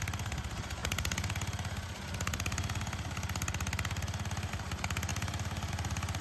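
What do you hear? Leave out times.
1970 Gilson garden tractor's engine running steadily under load while its rear-mounted rototiller churns the soil, with a few brief dips in level.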